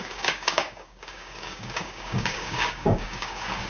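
Inflated latex twisting balloons being handled and tied together: a series of short, irregular rubbing and scraping sounds of latex on latex and on hands.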